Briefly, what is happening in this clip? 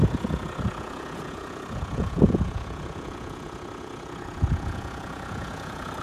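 Toyota Coaster bus's 1HD-FTE 4.2-litre inline-six turbodiesel idling steadily, with a few sharp knocks over it.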